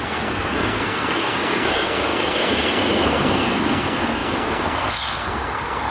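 Street traffic: the steady noise of a large vehicle passing, swelling and easing, with a short sharp hiss about four and a half seconds in.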